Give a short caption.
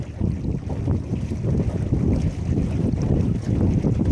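Wind buffeting the microphone in an uneven, gusting rumble on a small aluminium boat under way, with water rushing along the hull.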